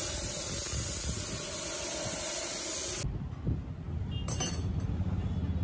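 A loud, steady hiss that cuts off abruptly about three seconds in.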